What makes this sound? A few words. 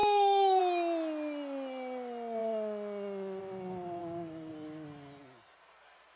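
man's voice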